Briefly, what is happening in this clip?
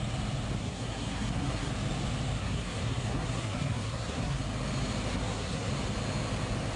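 John Deere tractor engine running steadily at an even speed.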